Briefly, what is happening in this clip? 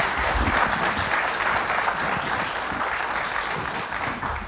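Audience applauding.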